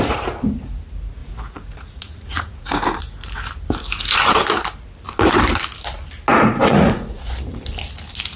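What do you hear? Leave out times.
Hands squishing and stretching slime studded with small foam beads: irregular sticky crackles and pops as the slime pulls apart and air pockets burst.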